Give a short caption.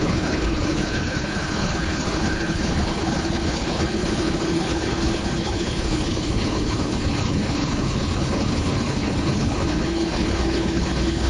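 Optare Solo midibus on the move, heard from inside the passenger saloon: the diesel engine and drivetrain run steadily with a rumble and a faint whine that drifts a little in pitch.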